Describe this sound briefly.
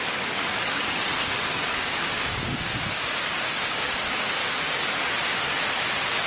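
Heavy thunderstorm downpour pouring onto leafy trees: a dense, steady hiss of rain, with a few brief low rumbles scattered through it.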